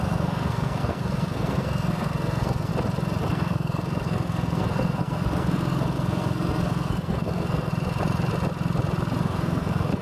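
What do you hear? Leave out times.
Royal Enfield Bullet 500's single-cylinder engine running at a steady cruise under the rider, its note holding even throughout.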